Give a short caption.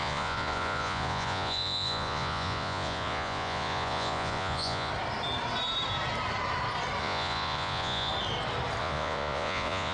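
Volleyball hall ambience: thuds of volleyballs being hit and bouncing over a steady babble of many voices, with short high squeaks scattered through.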